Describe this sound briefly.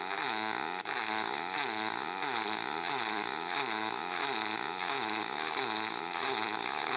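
MIG welding arc on aluminum from an OTC Daihen Welbee in DC wave pulse mode at 1.5 Hz, about 100 amps with 4043 wire.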